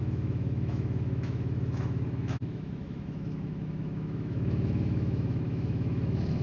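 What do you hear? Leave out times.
Pickup truck engine running steadily at low revs, its level dipping and rising a few times, with a few sharp knocks over the top.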